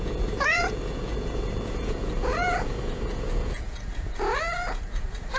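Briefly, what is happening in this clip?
Cat meowing again and again.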